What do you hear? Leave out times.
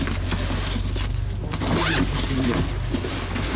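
Zipper on a black The North Face backpack being pulled open in a few short strokes, with the bag's fabric rustling as it is handled.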